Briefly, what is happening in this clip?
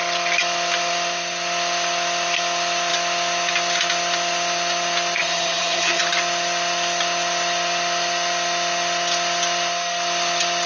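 Tools at work on a steel snowplow blade while wing extensions are bolted on.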